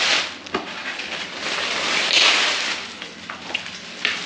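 Clear plastic bag crinkling and rustling as it is pulled off a new longboard, loudest about two seconds in, with a couple of sharp clicks near the end.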